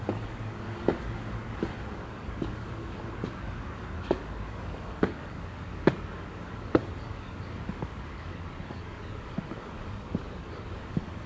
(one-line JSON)
{"title": "velbert, langenberg, donnerstrasse, gang durch altstadt", "description": "gang durch die altstadt von langenberg, mittags, kofsteinpflaster, enge gassen\nstarker an- und abstieg\nsoundmap nrw: social ambiences/ listen to the people - in & outdoor nearfield recordings", "latitude": "51.35", "longitude": "7.12", "altitude": "118", "timezone": "GMT+1"}